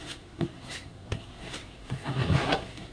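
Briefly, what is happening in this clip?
Cardboard being handled on a tabletop: a few light knocks and taps.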